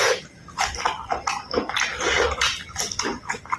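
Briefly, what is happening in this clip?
A person chewing mouthfuls of rice and pork with open-mouthed smacks, heard as a steady run of short, irregular smacks and clicks.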